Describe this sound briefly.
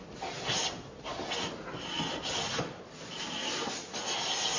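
Metal hand plane shaving the edge of a wooden board in repeated strokes, each a rasping swish.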